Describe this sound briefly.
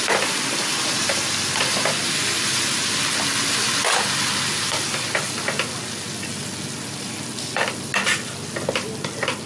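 Pork and chopped vegetables sizzling as they are stir-fried in a pan. Irregular sharp taps and scrapes come from the spatula against the pan as it stirs.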